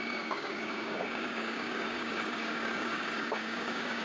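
Fellow Opus conical burr coffee grinder running steadily, grinding beans for an espresso shot. A light click comes about three and a half seconds in.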